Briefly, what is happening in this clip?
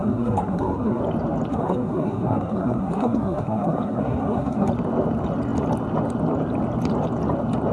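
GE dishwasher running its cycle: a steady rush of water spraying and sloshing inside the tub, with a steady low hum beneath it.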